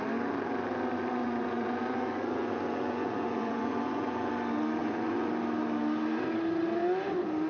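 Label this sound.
motorcycle engine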